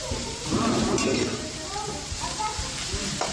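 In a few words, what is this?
stir-frying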